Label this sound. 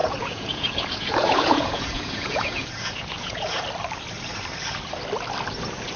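water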